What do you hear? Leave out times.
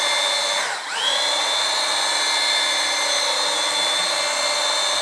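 Electric grinder driving a paddle mixer through tile adhesive in a bucket, running steadily to work out the lumps.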